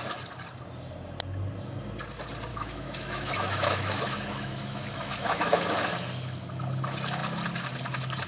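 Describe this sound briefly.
Puppy splashing and paddling about in the water of a plastic kiddie pool, with uneven sloshing and dripping throughout.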